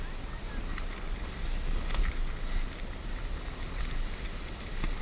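Wind rumbling on the microphone while skiing downhill, with skis scraping over packed snow and a faint click about two seconds in.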